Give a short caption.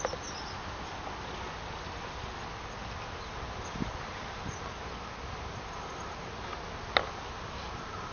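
Buckfast honeybees buzzing around an opened hive: a steady hum.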